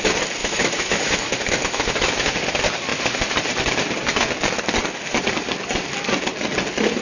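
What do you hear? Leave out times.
Fireworks and firecrackers going off in a dense, rapid crackle of overlapping pops and bangs.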